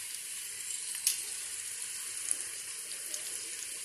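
Boiled chickpeas sizzling in hot oil in a steel pot, a steady hiss, with one light tick about a second in.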